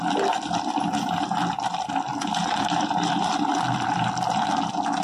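Steady hiss with faint scattered crackles from mutton pieces sizzling in oil in an aluminium pressure cooker.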